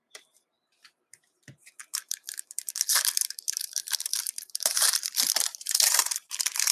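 A few light clicks of cards being handled, then, from about two seconds in, a trading-card pack wrapper torn open and crinkled in rapid, dense crackles.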